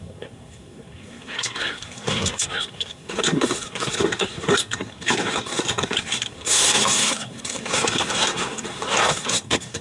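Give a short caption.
Close-up eating sounds.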